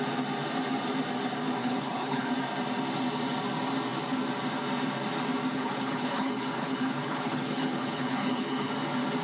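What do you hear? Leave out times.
Steady drone of a light aircraft's engine and airflow heard from inside the cockpit, unchanging throughout.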